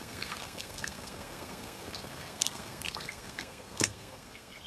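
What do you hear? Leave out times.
Hands scrubbing raw pig tongues in a stainless steel bowl of water: irregular splashing, dripping and trickling, in spells through the first two-thirds.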